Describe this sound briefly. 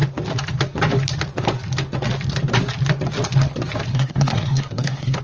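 A long wooden paddle beating a thick halva mixture of sugar syrup and egg in a large metal pot, with rapid knocking and scraping of wood against the pot over a steady low hum.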